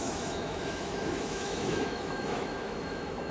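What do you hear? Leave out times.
Commuter train moving away along the track, its wheels running on the rails with a thin, steady wheel squeal.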